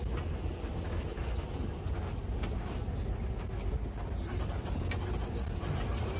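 A vehicle driving at steady speed: a continuous low rumble of engine and tyres on the road, with faint ticks and rattles over it.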